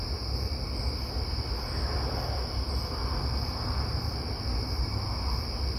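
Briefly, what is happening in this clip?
Crickets chirring in a steady high chorus over a low background rumble.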